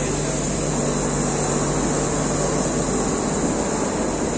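Steady, loud mechanical drone with a low hum from a passenger train standing at a station platform, machinery running continuously with no change in pitch.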